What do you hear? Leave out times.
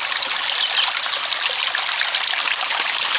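Shallow stream trickling over rocks, a steady rush of running water.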